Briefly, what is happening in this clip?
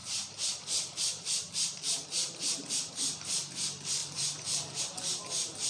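A barber's hands rubbing rapidly over hair and scalp during an Indian head massage.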